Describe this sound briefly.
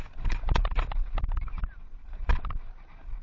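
Mountain bike descending a rough dirt trail, heard from a handlebar-mounted camera: heavy wind rumble on the microphone with frequent clattering knocks and rattles as the bike runs over rocks and roots.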